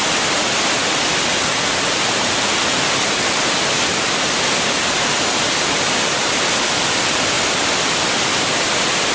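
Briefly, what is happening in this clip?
A river in spring flood rushing past: a steady, even sound of fast water.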